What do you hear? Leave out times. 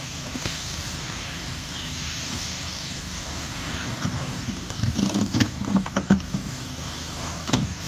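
Steady background hiss.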